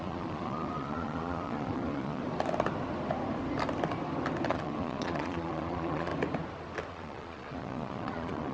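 Steady outdoor background noise, like distant road traffic, with a scatter of small sharp clicks and ticks through the middle.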